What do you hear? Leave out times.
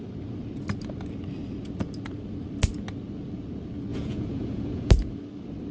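Sequre SQ-SW3 capacitor spot welder firing its weld pulses through a trigger pen into thin pure nickel strip on lithium cells.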